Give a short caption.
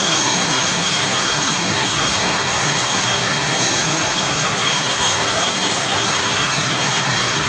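Aircraft engine noise: a loud, steady rush with a thin high whine held at an even pitch.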